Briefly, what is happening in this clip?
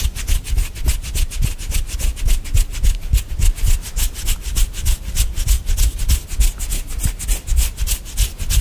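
Fast, rhythmic hand sounds right at a condenser microphone.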